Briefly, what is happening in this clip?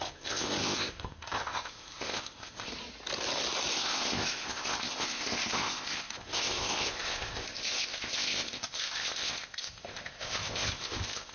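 Packaging being crinkled and handled while a toy set is unpacked, in irregular rustling bursts with quieter pauses between.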